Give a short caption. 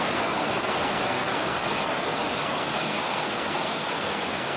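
Heavy downpour hitting a corrugated zinc roof overhead: a steady, dense rush of rain.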